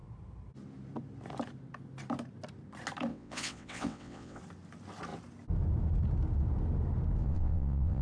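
Crinkling and sharp clicks of a shopping bag being handled, followed about five seconds in by a loud, steady low noise inside a car.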